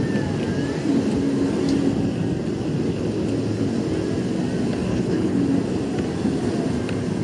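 Steady outdoor ambience of passing vehicle traffic with people's voices mixed in.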